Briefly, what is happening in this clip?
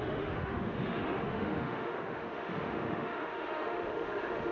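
Emirates Airbus A380's four jet engines on final approach, coming in to land: a loud, steady rush with a faint whine that bends in pitch as it passes.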